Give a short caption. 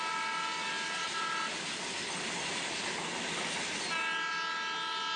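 A long rake of loaded BCNHL covered freight wagons passes at speed, a steady rushing rumble with wheels clattering over the rail joints.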